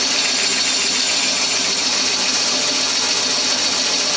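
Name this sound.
bandsaw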